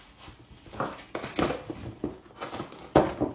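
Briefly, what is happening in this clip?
Cardboard and clear plastic window packaging of a Breyer model horse box being handled and opened by hand.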